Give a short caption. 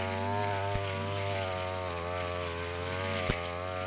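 Yasuka brush cutter's engine running at high speed while cutting grass and undergrowth, its pitch wavering up and down as the head meets the vegetation, with scattered sharp clicks.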